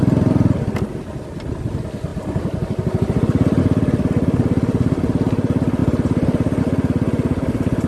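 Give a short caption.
Motorcycle engine running steadily while riding along a dirt track, with low wind rumble.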